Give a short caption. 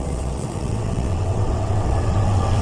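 A motor vehicle approaching along the road.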